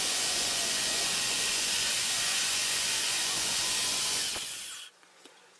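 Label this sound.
electric drill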